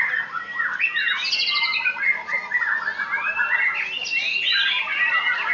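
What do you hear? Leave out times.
Many caged white-rumped shamas singing at once: a dense, overlapping, unbroken mix of fast whistles, trills and chirps.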